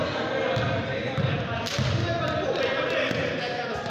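A basketball bouncing on a gym floor in a pickup game, a few dull thumps about a second in, with a sharper knock a little before the two-second mark. Players' voices echo in the large hall.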